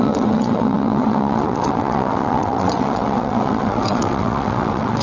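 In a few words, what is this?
traffic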